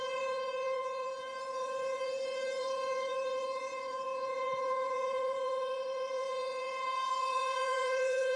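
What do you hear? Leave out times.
American Signal T-128 rotating siren sounding a scheduled test.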